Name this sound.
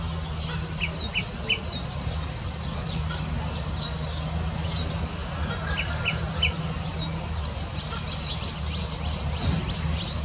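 bird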